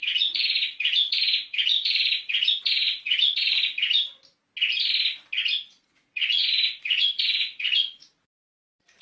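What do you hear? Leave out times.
Ciblek sawah, a small prinia, calling over and over with sharp, high chirps.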